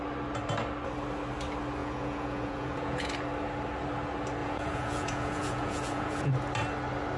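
Eggs being fried in a nonstick pan on a portable induction cooktop: a steady hum and hiss, with a few light clicks and taps of eggshell and spatula against the pan, and a sharper knock and click near the end.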